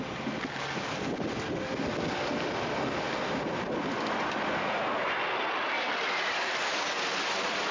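A four-wheeled armoured car's engine running as it drives close past. From about halfway through, the rising roar of a formation of aircraft flying over takes over as the loudest sound, with a falling whine near the end.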